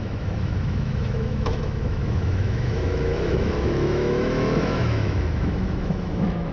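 Yamaha Ténéré adventure motorcycle engine running under way, with wind noise. Around the middle the engine note rises and falls.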